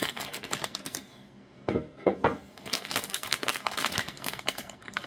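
Clear plastic zip-top bag holding a circuit board crinkling as it is handled and opened: a dense run of crackles, with a short lull about a second in.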